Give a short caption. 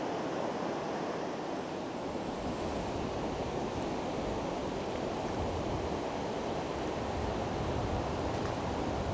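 River current flowing, a steady even rush of water noise.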